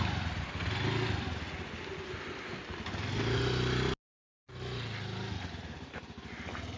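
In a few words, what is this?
scooter engine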